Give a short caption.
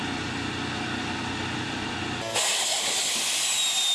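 ScanEagle drone's small piston engine running steadily at high power on the launcher.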